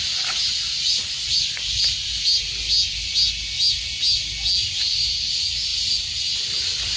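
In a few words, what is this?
insects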